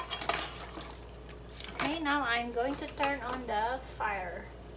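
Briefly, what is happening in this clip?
Wooden spatulas knocking and scraping against a frying pan as pieces of marinated chicken are stirred.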